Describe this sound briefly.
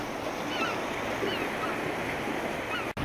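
Sea water washing and lapping against a rocky shore close by, a steady wash of surf noise.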